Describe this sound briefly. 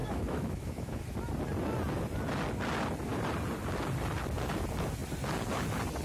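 Sea surf breaking and washing through the shallows, with strong wind buffeting the microphone, a steady loud rush throughout.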